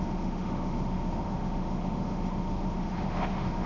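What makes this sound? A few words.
outboard motor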